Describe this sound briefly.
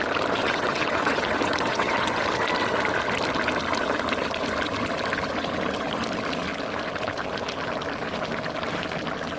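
Fish and cucumber curry boiling in a large metal cooking pot: a steady bubbling.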